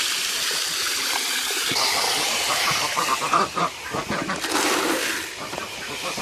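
Water from a garden hose running into a duck's water bucket, topping it up: a steady hissing splash that drops away about five seconds in.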